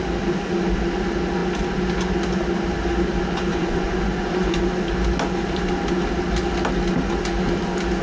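Steady low hum of background machinery or electrics, with scattered light clicks and ticks, the two sharpest about five and six and a half seconds in, as hands handle and fit small gold-chrome plastic parts of an RC lowrider.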